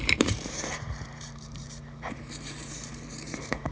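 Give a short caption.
Fingernails tapping and scratching on a pair of small plastic computer speakers as an ASMR trigger: irregular taps and light scrapes.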